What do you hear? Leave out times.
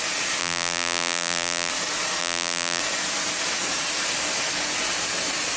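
CNC plasma cutting torch cutting through metal plate, a steady loud hiss that does not change.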